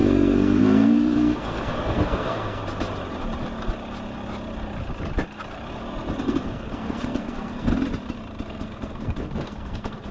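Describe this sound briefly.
2021 Husqvarna TE250i fuel-injected two-stroke single-cylinder dirt bike engine running under load on rough trail.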